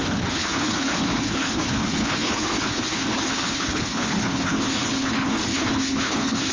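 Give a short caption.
SSI Quad four-shaft industrial shredder tearing up vacuum cleaners: a loud, continuous crackling and crunching of plastic and metal being cut apart.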